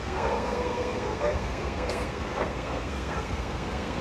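A dog barking and whining in the distance: one longer drawn-out call near the start, then a few short calls, over a steady low rumble.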